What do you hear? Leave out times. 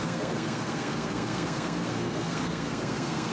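A boat's engine running with a steady drone, under the rush of wind and water.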